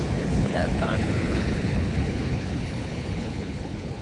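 Wind buffeting the phone microphone: a steady, uneven low rumble, with faint voices briefly about a second in.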